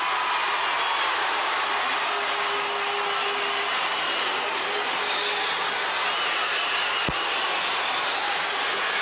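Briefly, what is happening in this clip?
Ice hockey arena crowd cheering and shouting steadily during a fight on the ice, single voices yelling through the dense din.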